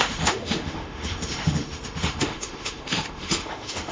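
Two Boston terriers' claws clicking and tapping on a hardwood floor as they move about, in quick, irregular taps.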